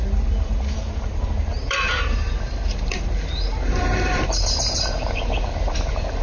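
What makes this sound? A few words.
cooking pot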